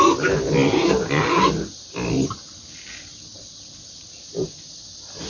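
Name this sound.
pig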